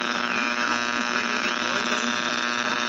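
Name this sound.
electrical hum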